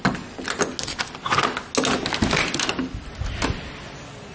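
A string of sharp clicks and knocks from a doorknob and latch being turned and a door swung open, settling into a quiet steady hiss after about three and a half seconds.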